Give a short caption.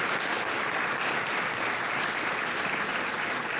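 Audience applauding.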